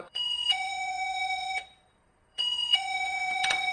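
Two-tone doorbell chime rung twice: each ring is a short high note falling to a longer, lower held note (ding-dong), about two seconds apart.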